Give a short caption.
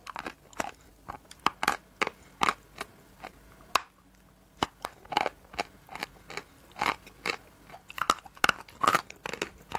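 Close-miked crunching as a dry block of edible clay is bitten and chewed.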